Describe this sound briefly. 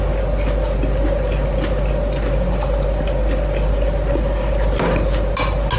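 Metal spoon clinking against a glass bowl of congee.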